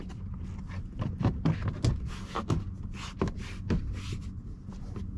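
Plastic interior trim panel of a pickup cab being handled and pressed back into place over the routed wiring: a series of about six sharp clicks and knocks in the middle seconds, with some rustling between them.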